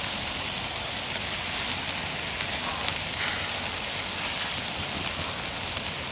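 Pork sizzling on the grate of a charcoal kettle grill: a steady hiss of cooking meat, with scattered small pops and crackles, a few close together near the end.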